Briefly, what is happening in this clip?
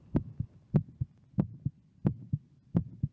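A woman's heartbeat after a workout, picked up close to the chest.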